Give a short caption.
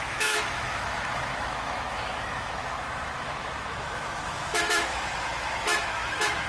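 Charter buses pulling away with a steady low engine rumble, their horns giving short toots in groups.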